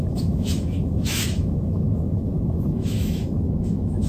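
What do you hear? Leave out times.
A steady low rumble, with a few faint rustles and clicks as a bag is rummaged through.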